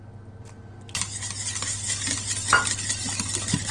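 A wire hand whisk beating eggs in a plastic mixing bowl, starting about a second in as a fast, continuous run of scraping strokes.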